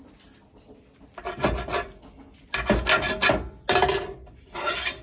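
Metal slotted spatula scraping across the bottom of a cast-iron skillet as it cuts and lifts food, four scrapes about a second apart starting about one and a half seconds in.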